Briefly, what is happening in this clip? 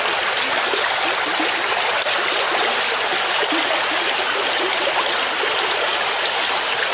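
Fast-flowing floodwater rushing through a street, a steady, unbroken rushing noise.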